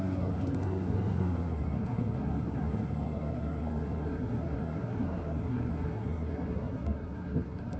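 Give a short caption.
Detroit Diesel Series 60 inline-six diesel of an MCI D4000 coach bus running, heard from inside the bus.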